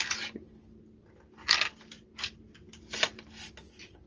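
Handling noise from a Colt SP-1 AR-15 rifle being turned over in the hands: four short scraping, clicking sounds of hands and parts against the rifle, the loudest a little under two seconds in.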